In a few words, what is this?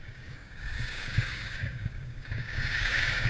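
skis on snow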